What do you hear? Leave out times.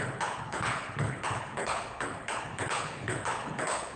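Table tennis ball being hit back and forth in a continuous practice rally.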